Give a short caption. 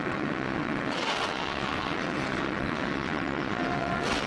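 Rail-handling gantry crane lowering long steel rails.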